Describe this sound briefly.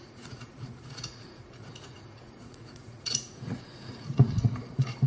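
Metal parts of a Hapstone RS knife sharpener being handled while it is taken apart and refitted: irregular clicks and clinks of a hex key, screws and aluminium brackets, with a few louder knocks and soft handling bumps.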